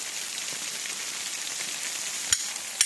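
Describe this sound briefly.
Hatchet striking and splitting a short log on a wooden chopping block.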